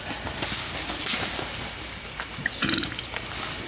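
A goat bleats once, briefly, about three seconds in.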